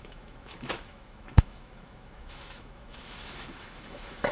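Handling noises: a single sharp knock about one and a half seconds in, rustling twice after it, and a few quick clicks near the end.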